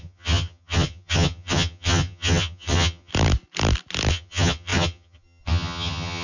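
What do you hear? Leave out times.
Small metal parts clicking and being handled on the Honda CT70 clutch assembly.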